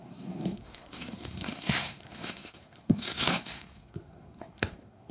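Packing tape and cardboard on a parcel being cut with scissors and torn open, heard as several short bursts of tearing and crinkling. There is a light knock of the box being handled about three seconds in.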